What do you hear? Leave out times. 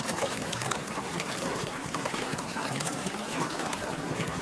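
Underwater river ambience heard through a GoPro's waterproof housing: a steady, muffled water noise with scattered sharp clicks and ticks.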